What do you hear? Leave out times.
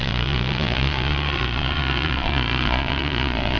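Cub Cadet garden tractor engine running steadily as it pulls a homemade grader blade on its first test run.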